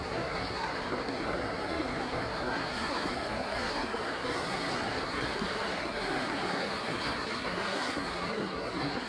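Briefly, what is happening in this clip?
Churning whitewater of a big river rapid, with waves splashing over and against a kayak's bow, steady throughout and mixed with some wind on the microphone.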